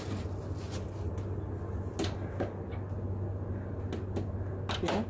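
Hard plastic vacuum parts being handled and fitted together: scattered light clicks and knocks, with a louder clatter about five seconds in.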